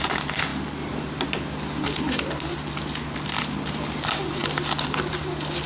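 Crinkling and crackling of a mailer envelope with bubble wrap inside as it is handled, in irregular bunches of sharp crackles, over a steady low hum.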